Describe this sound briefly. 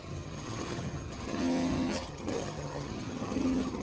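1992 Kawasaki KX250 two-stroke single-cylinder dirt bike engine under riding load, revving up and down as the throttle is worked.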